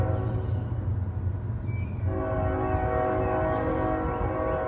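Train horn blowing two long blasts, the first ending about two seconds in and the second starting straight after and still sounding at the end, over a steady low rumble.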